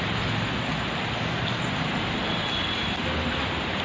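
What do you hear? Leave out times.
Steady rain falling on trees, lawn and puddled paths, an even hiss with a low rumble underneath.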